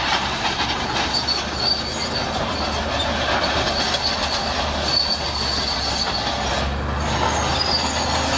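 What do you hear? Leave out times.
Shantui SD16 crawler bulldozer working, its steel tracks clanking and squealing on and off over the diesel engine's steady running.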